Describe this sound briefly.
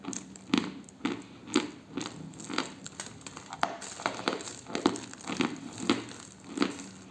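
Close-up crisp crunching of a dry block of white eating chalk being bitten and chewed.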